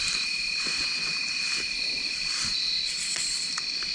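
Steady chorus of insects singing, two high, even tones that run on unchanged, with a single sharp click about three and a half seconds in.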